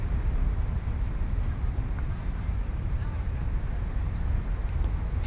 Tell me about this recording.
Sitting on the beach, Sound of the waves, People walking, Near the temple of sound, The distant sound of fireworks, Binaural recordings, Zoom H4n+ Soundman OKM II ( SoundMap2014016 -25)